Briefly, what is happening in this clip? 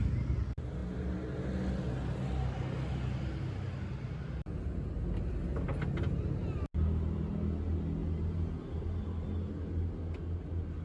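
Road traffic rumble, with motor vehicle engines running and voices in the background.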